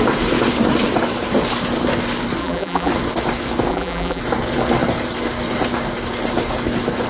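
Pot of broccoli soup bubbling faintly at a simmer: soft, irregular small pops over a low steady hum.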